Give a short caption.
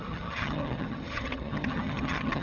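Yamaha WaveRunner jet ski running at speed across choppy sea: a steady engine drone under the rush of wind and water, with repeated loud bursts of splashing spray as the hull hits the waves.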